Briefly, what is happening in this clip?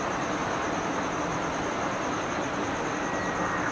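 Outdoor ambience: a steady high-pitched insect trill over a broad wash of distant noise and a faint low hum.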